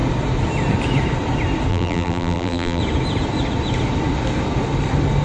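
Steady outdoor background rumble with a faint hum, over which a small bird chirps in quick series of short high notes, about half a second in and again around two and a half seconds in.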